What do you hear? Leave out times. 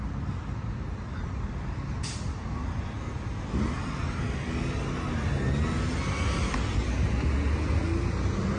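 Road traffic.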